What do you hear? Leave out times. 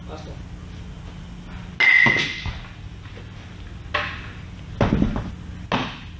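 Baseballs hitting catchers' mitts and protective gear in a catching drill.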